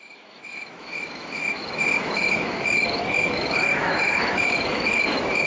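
Crickets chirping steadily, about two short high chirps a second, over a soft background hiss, fading in from silence about half a second in.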